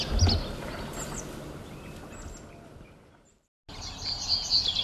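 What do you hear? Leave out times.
Small birds chirping and singing, with quick falling whistled notes.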